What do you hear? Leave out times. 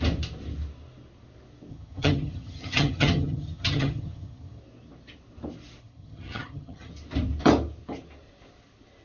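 Irregular knocks, bumps and clicks of a person moving about and handling things in a small tiled bathroom.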